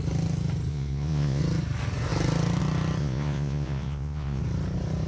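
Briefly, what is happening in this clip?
A 125 cc four-stroke pit bike's engine running under load.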